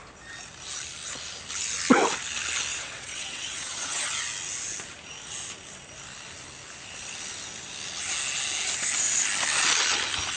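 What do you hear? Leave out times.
Team Associated RC18T 1/18-scale RC truck with a Castle Mamba brushless power system driving on dirt: a high-pitched motor and drivetrain whine that swells and fades with the throttle.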